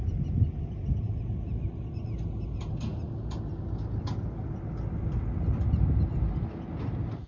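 Preet combine harvester's engine running with a steady low rumble, with a few faint clicks about three to four seconds in.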